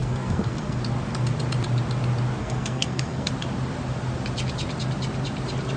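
French bulldog puppies and a piglet moving about on sofa cushions: scattered light clicks and scratches of their feet, over a steady low hum.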